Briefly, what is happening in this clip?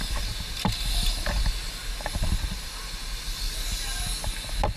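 Wind buffeting a body-worn action camera's microphone high up in open air, a low uneven rumble with some hiss.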